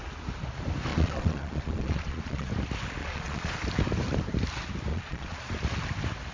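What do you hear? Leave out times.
Wind buffeting the microphone in gusts over the wash of water around a sailing boat under way.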